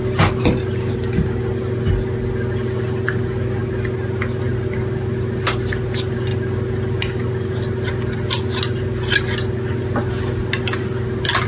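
Scattered light clicks and taps of a KitchenAid wire whisk attachment and a wooden paddle knocking against a metal colander as fresh butter is scraped off the whisk, over a steady low hum.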